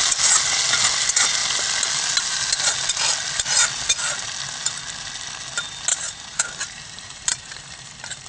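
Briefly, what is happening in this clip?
Hot oil tempering with dried red chillies and whole spices poured onto a pot of haleem, sizzling.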